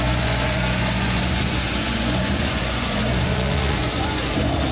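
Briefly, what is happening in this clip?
Rally-prepared 1980 Toyota Celica RA40's engine revving hard, its pitch repeatedly climbing and dropping with throttle and gear changes.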